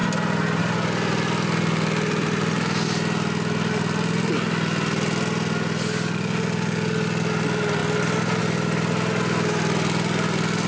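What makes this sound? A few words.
lawn mower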